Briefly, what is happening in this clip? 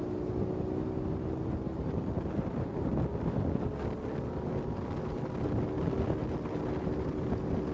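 Outboard motor of a rigid inflatable boat running hard under acceleration as the boat comes up on plane.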